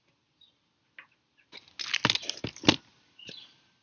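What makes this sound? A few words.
bicycle pedal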